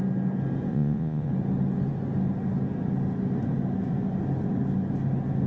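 Jet airliner's engines at takeoff power during the takeoff roll, heard from inside the passenger cabin: a loud, steady rush of noise with a low hum beneath it.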